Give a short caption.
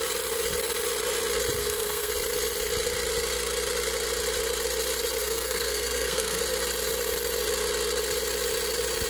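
Bench grinder running steadily while a steel screw is held against its wheel and ground down, throwing sparks.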